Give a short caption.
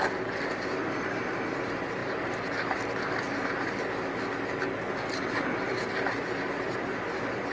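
A wooden stir stick stirring resin and glitter in a small cup, with a few faint scrapes and taps against the cup's side, over a steady background hiss.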